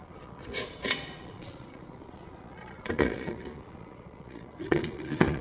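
Glass cooking-pot lid knocking and clinking against the rim of a pot as it is set on and adjusted: about five short knocks, the loudest about three seconds in and just before the end.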